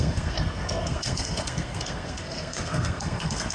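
Irregular light clicks and taps, the two loudest close together about a second in, over a steady low background rumble.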